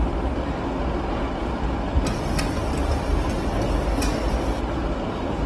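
A steady low rumble, with a few light sharp clicks between about one and a half and four and a half seconds in.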